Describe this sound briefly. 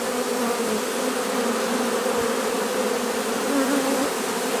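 Honey bee swarm buzzing: the steady, dense hum of many bees flying and clustering.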